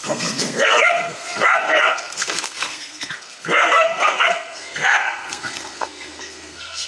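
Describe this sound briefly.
Dogs barking in short, spaced bursts.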